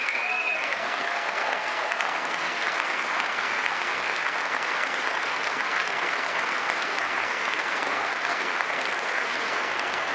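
Audience applause, a steady sustained clapping from a large crowd.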